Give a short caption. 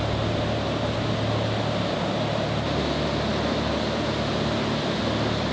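Steady rush of a waterfall in flood, with a low steady hum beneath it.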